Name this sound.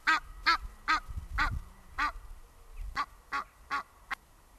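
goose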